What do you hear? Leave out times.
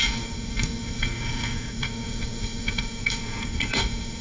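Socket ratchet clicking in short runs as small crankcase bolts are undone.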